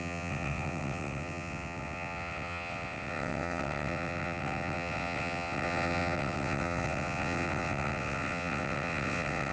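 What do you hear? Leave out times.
Scania semi-truck tractor unit's diesel engine running hard through a cone slalom.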